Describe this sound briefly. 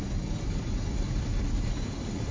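Steady low rumble of a car driving on a snow-covered road, heard from inside the cabin.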